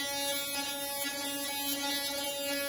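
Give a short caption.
Tesla coil firing.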